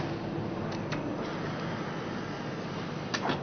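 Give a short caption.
Motorcycle assembly-line noise.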